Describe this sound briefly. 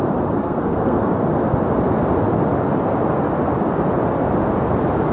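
Steady low rush of ocean surf on a beach, with wind noise on the microphone.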